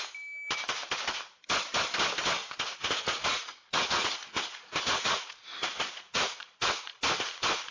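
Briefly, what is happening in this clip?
Semi-automatic pistol fired in fast strings of shots, mostly quick pairs, with short pauses between strings as the shooter moves between shooting positions on an IPSC stage.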